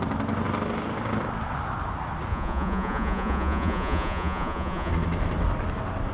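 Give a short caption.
Scania R580's V8 diesel engine running loud through open exhaust pipes as the truck drives away.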